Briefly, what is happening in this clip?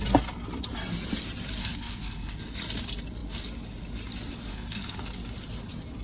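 Mouth-full eating sounds of two people eating wrapped burritos: chewing and the crinkle of the paper and foil wrappers, over a steady low hum.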